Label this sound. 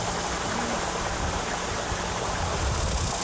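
outdoor ambience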